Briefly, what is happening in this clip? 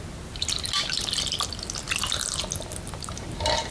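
Kitchen prep sounds: raw chicken pieces handled with wet squishing and dripping, soaked in milk in a glass bowl, among scattered knocks and clinks on a wooden table.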